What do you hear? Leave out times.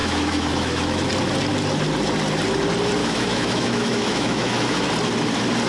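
Mercury FourStroke outboard motor running a small boat at speed, with the rush of water and wind.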